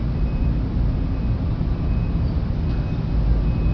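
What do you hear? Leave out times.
Steady low outdoor background rumble with no distinct event standing out.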